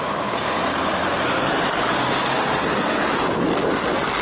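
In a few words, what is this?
road traffic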